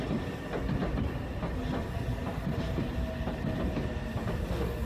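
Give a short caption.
Meitetsu electric commuter train running into the station, its wheels clicking over the rail joints, with a faint electric whine that slowly falls in pitch as it brakes.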